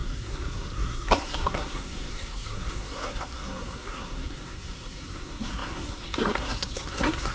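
A hooked carp thrashing and splashing at the surface of a shallow ditch while it is played on rod and line. Splashes come in irregular bursts: a few about a second in, more around three seconds, and the busiest flurry between about six and seven and a half seconds.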